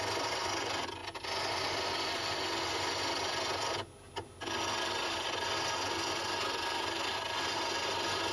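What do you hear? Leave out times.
A turning tool cutting a spinning wooden handle blank on a wood lathe, a steady rough scraping hiss with short breaks as the tool comes off the wood.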